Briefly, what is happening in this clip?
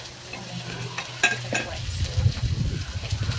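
Food sizzling on a barbecue hotplate, a steady hiss.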